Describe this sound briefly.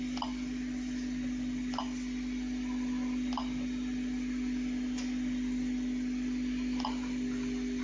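Geiger counter dosimeter clicking at irregular intervals, about seven short sharp clicks, as it registers counts from natural background radiation. A steady hum runs underneath.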